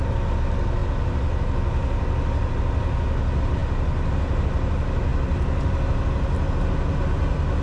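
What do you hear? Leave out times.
Steady low drone of a Volvo semi truck's engine and road noise heard inside the cab while cruising on the highway, with faint steady tones above the rumble.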